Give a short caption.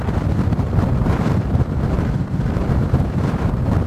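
Strong, gusty wind blowing across the microphone: a loud, uneven rush of noise that swells and falls with each gust.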